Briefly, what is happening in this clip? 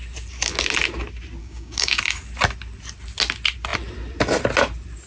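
Flexible silicone mold being flexed and peeled away from cured resin castings, crackling and tearing in several short bursts as the resin releases.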